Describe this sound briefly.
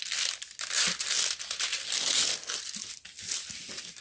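Clear plastic protective film crinkling as hands press and smooth it flat over a diamond painting canvas, in irregular crackles with louder bursts now and then.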